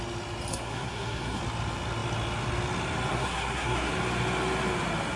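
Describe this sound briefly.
Kubota M6040 tractor's diesel engine running under load as it churns a tilling implement through flooded paddy mud close by, with a steady whine over the engine note.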